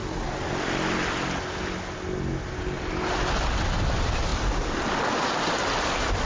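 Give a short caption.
A sailboat's engine runs steadily under the wash of the sea.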